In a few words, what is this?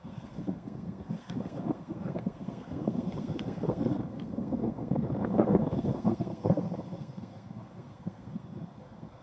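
wind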